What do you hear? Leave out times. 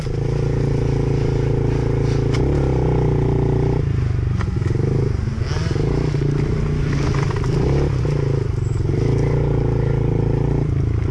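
Dirt bike engine running hard, its pitch climbing and dropping back again and again with throttle and gear changes, heard from a helmet-mounted camera.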